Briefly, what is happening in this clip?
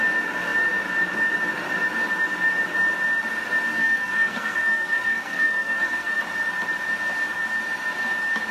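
Thermomix TM5 motor running at speed 5, its blade grinding frozen fruit pieces into sorbet.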